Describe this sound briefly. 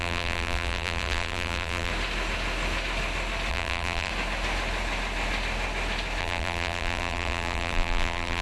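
Bus diesel engine idling steadily, a constant low hum with no change in speed.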